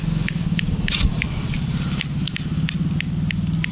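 Footsteps on a dry, leaf-strewn dirt path: short, crisp crunches and clicks about three to four times a second, over a low steady hum.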